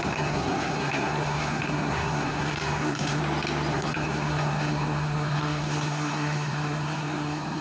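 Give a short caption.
Broad-gauge diesel-hauled passenger train rolling away.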